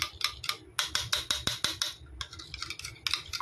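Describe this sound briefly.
A utensil beating a thick mayonnaise dressing in a bowl, clinking rapidly against the bowl's side in long runs of quick clicks broken by a few short pauses.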